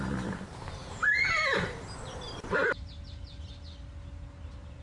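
Horse whinnying about a second in, a high call that falls in pitch, followed by a short loud sound just before three seconds in.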